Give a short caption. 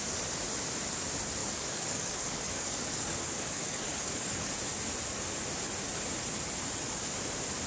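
Mountain creek rushing through a narrow rock gorge and over rapids, a steady rush of whitewater.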